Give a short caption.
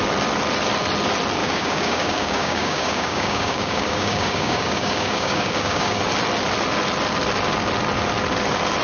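A MiniMax ultralight's Hirth F33 single-cylinder two-stroke engine and propeller running steadily in flight, under a heavy rush of air. Pitch and level hold even throughout.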